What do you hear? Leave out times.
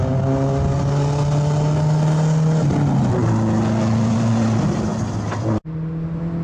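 Subaru Impreza WRX STI rally car's flat-four engine at full throttle on a gravel stage, its pitch climbing through the gears and dropping at each shift.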